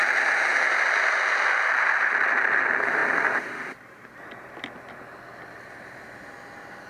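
Fire hose nozzle hissing loudly as the line is shut down. The hiss stops suddenly about three and a half seconds in as the water stream cuts off, leaving a faint steady hum.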